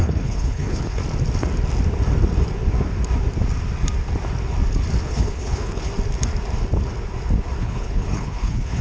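Wind rumbling on a GoPro's microphone as a road bike rides along a wet road, over a steady hiss of tyres on wet tarmac. A few faint ticks come through in the middle.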